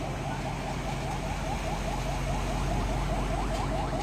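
A van's engine running as it drives through floodwater, with water surging around it and a crowd talking. A rapid chirping, about six short rising chirps a second, runs throughout.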